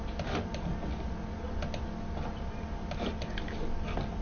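Computer keyboard keystrokes and mouse clicks: scattered sharp clicks in small clusters of two or three, as keyboard shortcuts are used in a design program.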